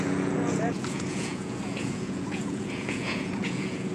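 Indistinct talking over a steady low hum in the first second, then footsteps on the concrete pier at about two a second over open-air background noise.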